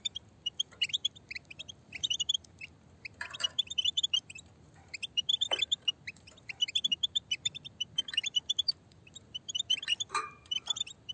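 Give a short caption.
A flock of European goldfinches twittering: a dense run of short, high chirps with brief pauses, mixed with a few sharper clicks.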